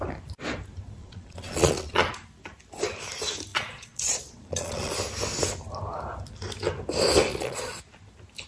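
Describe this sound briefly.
A person eating spicy ramen with squid up close: chewing and slurping of noodles, with many short clicks from the chopsticks and food.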